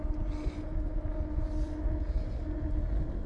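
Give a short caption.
Electric bike motor of a 3000 W 48 V e-bike running at a steady cruising speed, giving a steady whine, over a heavy low rumble of tyres and air rushing past the mic.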